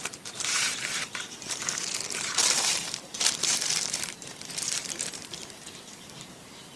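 Plastic wrapping crinkling and rustling as a wrapped air rifle barrel is handled, in irregular bursts that are loudest around three to four seconds in and die down near the end.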